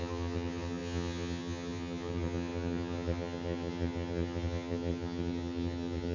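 Tractor-driven Landclass paddy thresher running steadily at work: the Mahindra tractor's diesel engine and the spinning threshing drum make one loud, unbroken drone.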